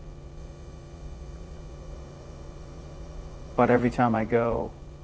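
Steady electrical hum, a low buzz with a constant pitch, with a brief spoken phrase about four seconds in.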